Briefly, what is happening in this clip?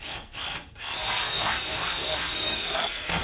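Cordless drill boring pilot holes through a truck's metal radiator support bar. A few short stuttering bursts come first.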